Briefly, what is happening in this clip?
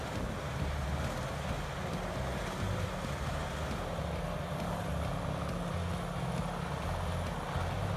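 Vermeer HG6800TX tracked horizontal grinder running under load as brush and small trees are fed into it: a steady, heavy mechanical rumble.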